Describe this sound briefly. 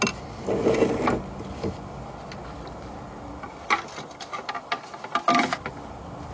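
Handling noise from wooden alphorn sections: scattered knocks, clicks and rubbing as the pieces are drawn out of a padded bag and set down on a wooden table.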